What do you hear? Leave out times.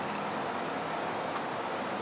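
A person blowing steadily and softly into a tinder bundle around a smouldering friction-fire coal, coaxing the ember toward flame.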